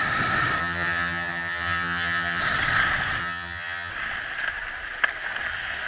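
Skis sliding and scraping over hard-packed groomed snow. The sound fades about three and a half seconds in as the skier slows and stops, and after that there are quieter noise and two sharp clicks.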